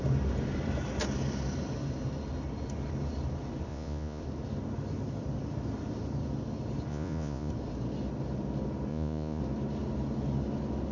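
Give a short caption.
Steady engine hum and road noise of a moving car, heard from inside its cabin.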